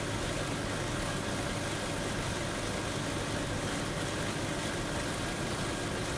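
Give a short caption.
Steady road noise inside a car cruising on a freeway: engine hum and tyre rumble, unchanging throughout.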